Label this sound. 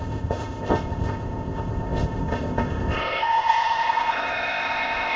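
train horn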